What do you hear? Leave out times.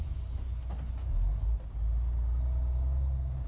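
Inside the cab of a MAN TGX 470 tractor unit on the move: the diesel engine and road noise run as a heavy rumble, broken several times by short hisses of compressed air from the truck's air brakes.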